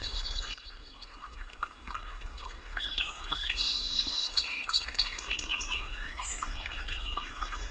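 Many birds chirping and calling together, a dense run of short rising and falling chirps that thickens in the second half.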